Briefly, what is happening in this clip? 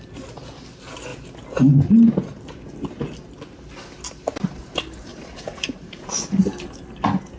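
Close-miked chewing and biting of roast chicken: scattered wet mouth clicks and smacks.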